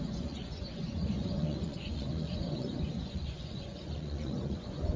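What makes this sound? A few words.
bird flock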